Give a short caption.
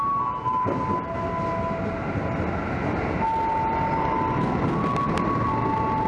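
An electric commuter train rolls into the station.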